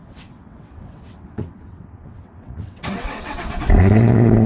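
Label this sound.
car engine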